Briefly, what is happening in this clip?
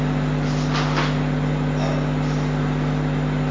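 Steady electrical hum with a low hiss underneath, from the recording.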